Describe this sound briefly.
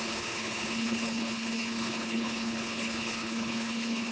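Countertop blender motor running steadily at high speed, blending a thin flour-and-water paste.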